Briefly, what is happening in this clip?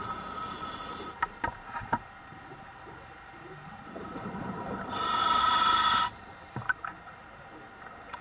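Scuba diver breathing through a demand regulator underwater.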